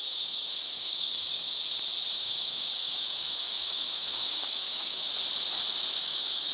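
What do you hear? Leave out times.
Cicadas in a loud, steady chorus: a continuous high, hissing drone.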